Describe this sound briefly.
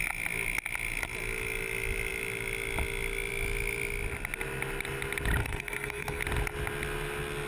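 Honda 50cc four-stroke minibike engine running steadily under throttle, heard from on the bike.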